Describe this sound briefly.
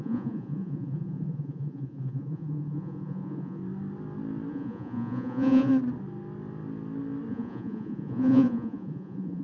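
Honda S2000's four-cylinder engine heard from inside the cabin, running at low revs that rise and fall gently at low road speed.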